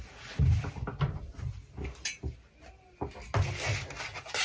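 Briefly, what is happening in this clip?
Scissors cutting through printed fabric lying on a cutting mat: a run of short snips and scraping rubs in irregular bursts.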